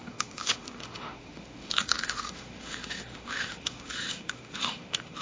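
Biting into and chewing a crunchy chocolate-and-peanut Drumstick ice cream cone close to the microphone, as ASMR: irregular crunches and wet mouth clicks, some in quick clusters.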